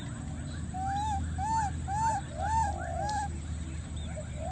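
An animal calling: a run of about six short, clear notes, each rising and falling, about two a second, over a steady high hiss and a low rumble.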